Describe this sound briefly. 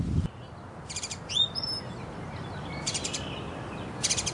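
Aseel chicks peeping: short high peeps, each falling in pitch, repeated irregularly with a few louder ones.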